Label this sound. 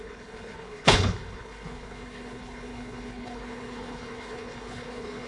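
exhaust fan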